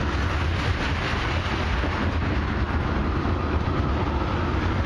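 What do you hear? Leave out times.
Loaded ethanol tank cars of a long freight train rolling past close by: a steady, unbroken noise of steel wheels running on the rails.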